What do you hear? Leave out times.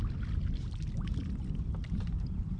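Wind buffeting the microphone: a loud, uneven low rumble throughout, with faint scattered ticks above it.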